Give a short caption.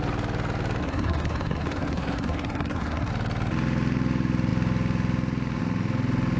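Two-wheel hand tractor's single-cylinder diesel engine running steadily under load, pulling a plough through wet paddy soil, with a regular beat.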